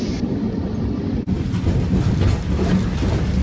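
Lisbon Tram 28's electric Remodelado tramcar running along its street rails, a steady low rumble heard from on board, broken once by a brief dropout about a second in.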